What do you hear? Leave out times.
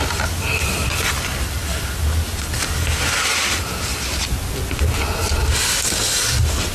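Patterned scrapbook paper being folded closed and pressed flat by hand on a cutting mat: light rustling and rubbing.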